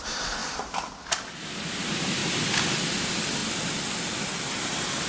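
Pyrotechnic mix of strontium salt with oxidant and fuel burning with a steady hiss, which starts about one and a half seconds in after a few light clicks.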